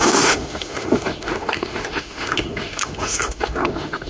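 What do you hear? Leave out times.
Close-up eating sounds: a person chewing a mouthful of stir-fried green chili peppers and rice, with many small wet mouth clicks.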